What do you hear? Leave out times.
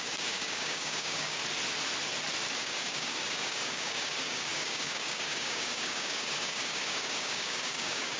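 Steady rain falling on tree foliage: an even hiss with faint scattered drop ticks. The low end is cut away by a high-pass filter.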